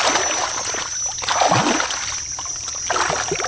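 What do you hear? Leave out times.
Water splashing and sloshing in irregular bursts, over a steady high-pitched whine.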